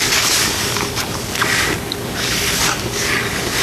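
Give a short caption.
Close-miked eating sounds: chewing in uneven bursts, with a few sharp clicks of a fork against the food bowl.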